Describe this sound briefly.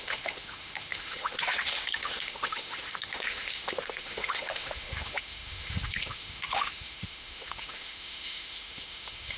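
A crowd of koi churning the pond surface.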